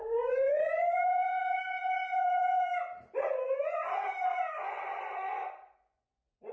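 Siberian husky howling: one long howl that rises and then holds steady for about three seconds, a second wavering howl straight after, and a third rising howl starting near the end.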